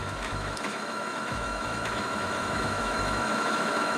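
Brother CS-6000i sewing machine motor running with the bobbin winder engaged, spinning the bobbin to wind black thread onto it. It makes a steady whine over a mechanical whirr, growing slightly louder.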